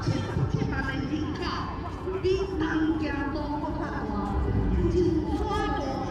Beiping E. Rd., Zhongzheng Dist., Taipei City - Opposition election party
Opposition election party, Rode NT4+Zoom H4n
中正區 (Zhongzheng), 台北市 (Taipei City), 中華民國, 8 January, ~21:00